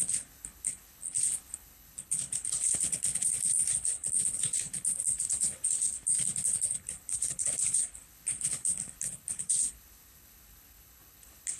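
Fingers typing on a laptop keyboard: a quick, irregular run of key clicks that stops near the end.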